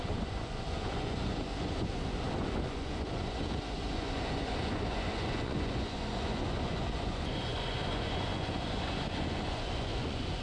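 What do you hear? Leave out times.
BMW F700GS motorcycle's parallel-twin engine running steadily while riding, under steady wind rush on the microphone.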